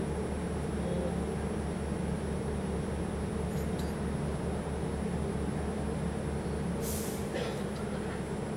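Red Line subway car running, heard from inside the car: a steady rumble with an evenly pulsing low hum. About seven seconds in, a short sharp hiss, after which the low hum stops pulsing.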